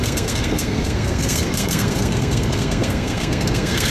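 Steady city street background noise, a low rumble of traffic, with faint crackles throughout.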